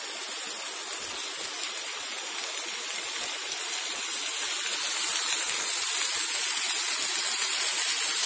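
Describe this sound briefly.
Marinated fish steaks sizzling in oil on a cast-iron tawa.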